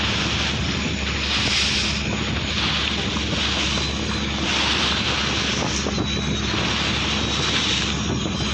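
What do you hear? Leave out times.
Steady drone of a boat's engine under wind buffeting the microphone and the wash of the sea in big waves.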